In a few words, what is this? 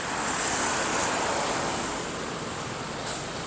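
road traffic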